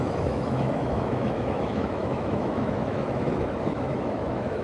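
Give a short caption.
OO gauge model trains running on the track: a goods train's wagons and brake van rolling past.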